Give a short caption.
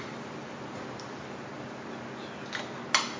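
Cordless drill/driver running in bolts on a Subaru boxer cylinder head with its camshafts in place.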